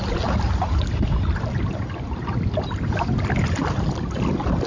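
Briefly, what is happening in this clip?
Water lapping and splashing against a kayak's hull as it is paddled along, with small drips and splashes from the paddle, over a low wind rumble on the microphone.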